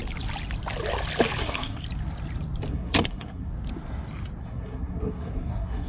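A released fish splashing and kicking away in the water beside a kayak, over a steady low rumble. Two sharp clicks sound about a second and a half and two and a half seconds in.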